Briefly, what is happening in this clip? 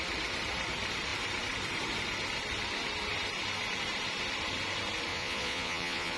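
Band sawmill cutting lengthwise through a large acacia log, a steady high hiss of the blade in the wood over the running machine.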